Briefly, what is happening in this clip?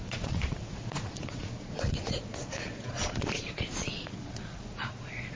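Hushed whispering, with scattered short clicks and rustles.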